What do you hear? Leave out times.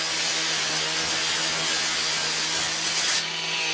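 Gas-powered Stihl rotary cut-off saw cutting through the sheet-metal panels of a garage door, a loud steady high grinding hiss over the running engine.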